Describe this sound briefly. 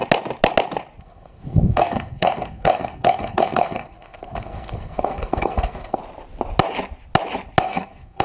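A 9mm Open-division compensated race pistol firing rapid strings of shots during a timed stage run, in quick pairs and runs of up to eight shots with short breaks between positions.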